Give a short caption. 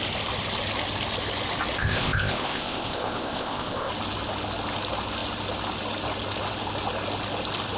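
Steady rain with a rush of running water, growing slightly louder.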